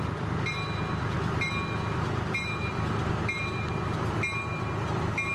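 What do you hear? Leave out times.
Small diesel switcher locomotive running past at low speed, its engine rumbling.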